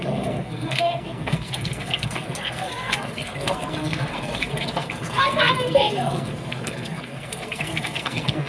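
Children's voices and chatter in the background, over faint crackling and bubbling from a thick sweet-savoury sauce simmering in a wok.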